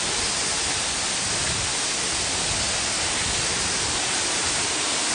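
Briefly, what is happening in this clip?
Steady rush of a waterfall and its rocky stream, an even hiss of falling and running water.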